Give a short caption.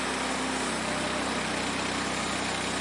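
A portable band sawmill's small horizontal-shaft gas engine runs steadily.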